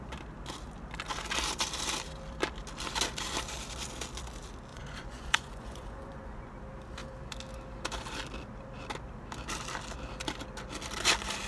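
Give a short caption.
Close-up eating sounds: crunching and chewing of fried takeout food, with irregular rustles and clicks from handling the cardboard takeout box.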